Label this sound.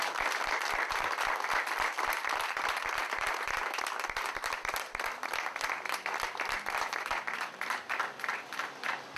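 applause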